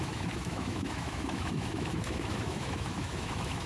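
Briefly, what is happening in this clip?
Water sloshing and splashing in a shallow muddy pond as men wade and haul a net through a shoal of milkfish. Scattered short knocks and slaps come from fish being thrown into the boat.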